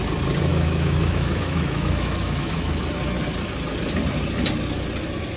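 A vehicle engine running steadily with a low hum, with a few light clicks over it.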